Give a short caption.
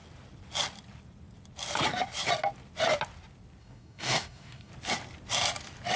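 Scattered sharp clicks and taps.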